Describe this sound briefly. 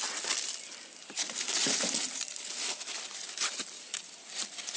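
Dry, papery banana-plant leaf sheaths being torn and pulled apart by hand: an irregular run of crackling, crinkling rips, with a few longer tears.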